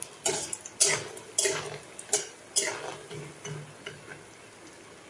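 Metal spatula scraping and clinking against a kadai, about twice a second, as moong dal bori are stirred in hot oil. The strokes stop about four seconds in.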